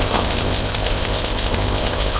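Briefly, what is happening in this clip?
A thick tomato-and-baked-bean chicken stew simmering in a wide pan, a steady fine crackle and popping of bubbles, with a steady low hum underneath.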